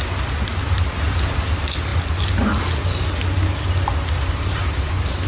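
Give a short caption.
A German Shepherd licking and gnawing at a frozen raw steak: soft, scattered wet licks and small clicks of teeth on the meat, over a low steady hum.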